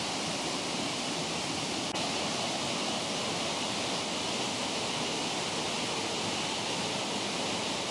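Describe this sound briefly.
Waterfall: the steady, unbroken rush of white water falling and cascading over rocks.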